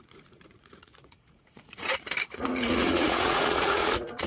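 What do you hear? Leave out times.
A few sharp metal clanks and taps.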